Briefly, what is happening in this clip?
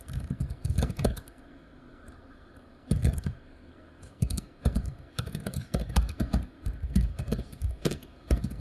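Typing on a membrane computer keyboard: irregular runs of soft keystrokes with short pauses between bursts.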